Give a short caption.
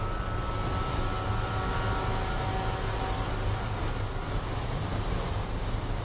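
Spec Miata race car's four-cylinder engine heard from inside the cockpit, running under power with its pitch slowly climbing, over a steady rumble of road and wind noise.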